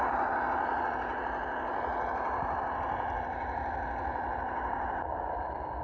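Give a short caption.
Simulated ZIL-131 V8 engine sound from a 1:12 radio-controlled model truck's sound module, running steadily.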